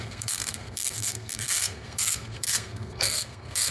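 Small hand ratchet clicking in short bursts, about two a second, as it backs out the tiny Allen screws of a manual locking hub.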